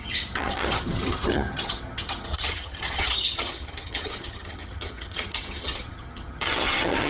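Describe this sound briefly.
Small metal parts from a printer kit being handled.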